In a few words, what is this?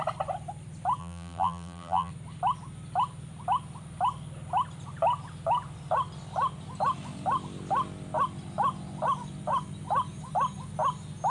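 waterhen call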